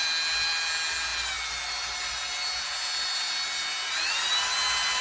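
Cordless drill running, spinning a cell cleaning brush inside the measuring cell of a Deckma OMD-24 oil content meter: a steady motor whine that drops slightly in pitch about one and a half seconds in and rises back again about four seconds in.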